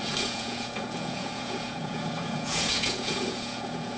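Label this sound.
camera cable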